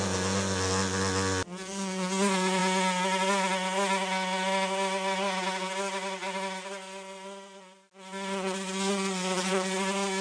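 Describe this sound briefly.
A fly buzzing in a steady drone with a wavering pitch.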